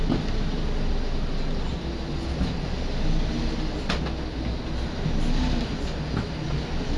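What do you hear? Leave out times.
Fire engine's engine idling, a steady low rumble.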